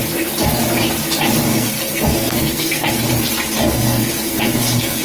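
Vertical modular top-load washer agitating in short strokes on a freshly replaced gearcase, churning a little water in the tub over a steady motor hum with a repeating rhythm.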